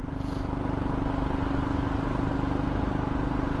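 Royal Enfield Himalayan's single-cylinder engine running at a steady cruise while riding, a steady hum that builds slightly in the first second, under wind and road rush.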